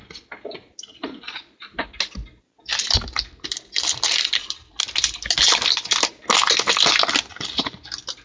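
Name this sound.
card pack wrapper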